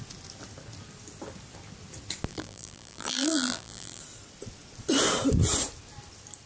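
A woman coughing and gasping harshly twice, the first with a short voiced cry, after gulping neat vodka from the bottle: the burn of the spirit. A sharp click comes a little before the first cough.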